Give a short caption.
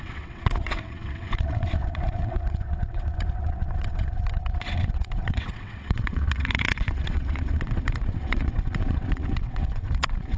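Wind buffeting the camera microphone on a mountain bike speeding down an asphalt road, over a low rumble of rolling tyres.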